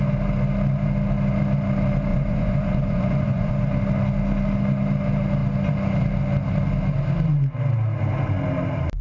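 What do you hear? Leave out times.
Tow boat's engine running at speed.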